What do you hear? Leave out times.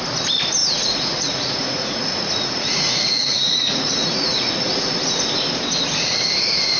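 Forest ambience.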